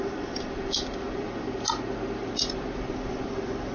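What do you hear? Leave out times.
About six sharp, separate computer mouse clicks spread through the stretch, over a steady low electrical hum.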